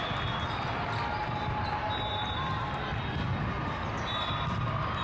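Volleyball hall ambience: balls thudding and bouncing on the hard court floor, with a murmur of voices and a few short high tones from around the hall.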